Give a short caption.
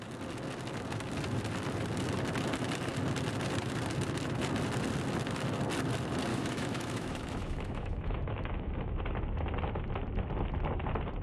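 Heavy rain falling on a car's windshield and roof, with low rumbles of thunder.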